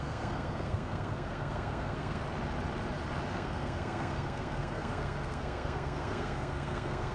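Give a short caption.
Steady low engine drone that runs without let-up, with a few faint steady higher tones above it.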